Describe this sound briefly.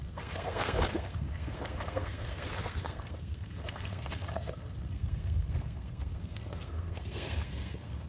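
Irregular rustling and light splashing as a mat of water hyacinth is pushed through at the water's edge, over a steady low rumble.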